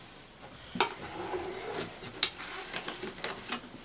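Metal spoon knocking and scraping in a plastic bowl of grated carrot salad, with a few sharp taps about one, two and a half, and three and a half seconds in.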